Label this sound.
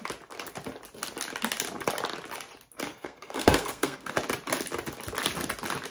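plastic packaging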